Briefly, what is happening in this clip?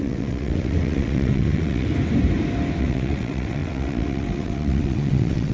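Thunder from a passing thunderstorm cell, rumbling low and irregular.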